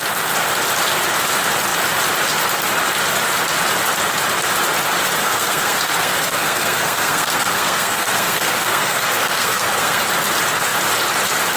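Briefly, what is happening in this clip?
Steady rain falling on a lane covered in standing water and on roadside plants: an even hiss with fine scattered drop splashes throughout.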